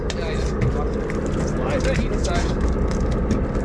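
A fishing boat's engine idling, a steady low hum, under scattered sharp clicks and knocks.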